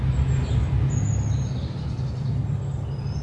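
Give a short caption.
Small birds chirping and twittering again and again over a steady low background rumble.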